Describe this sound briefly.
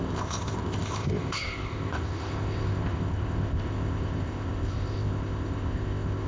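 Climbing a tall caged steel ladder.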